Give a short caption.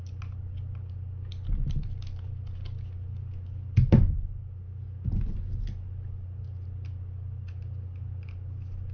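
Small clicks, scrapes and taps of a mini screwdriver working screws out of a Penn 320GTi reel's frame and of small reel parts being handled, with a few louder knocks. A steady low hum runs underneath.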